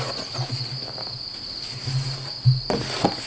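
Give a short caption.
A paperback picture book being handled and opened: rustling of the cover and pages.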